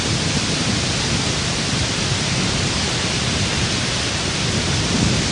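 Steady rushing noise with an unsteady low rumble, typical of wind buffeting the microphone outdoors; no bird calls stand out.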